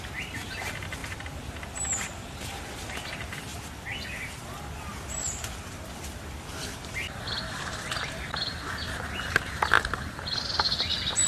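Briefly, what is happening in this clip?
Birds calling and chirping in rural outdoor ambience.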